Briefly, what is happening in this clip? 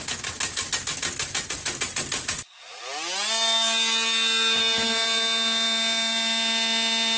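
Sieving metal powder.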